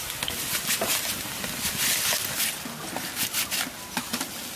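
Raw potato shreds frying in hot oil in a wok: a steady sizzling hiss with irregular crackles, mixed with the scraping of a flat metal hand grater as potato is grated straight into the oil.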